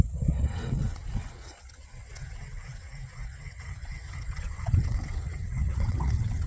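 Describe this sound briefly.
Wind buffeting the microphone in uneven low gusts over a steady high hiss.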